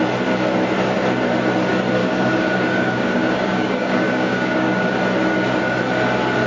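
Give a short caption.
50-litre bowl cutter running steadily, its knives chopping chicken meat, fat and skin into a fine emulsion as the bowl turns.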